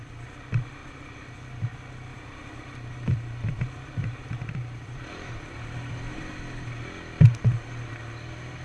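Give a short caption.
Dirt bike engine running steadily, with frequent sharp knocks as the bike and helmet camera jolt over bumps in the trail.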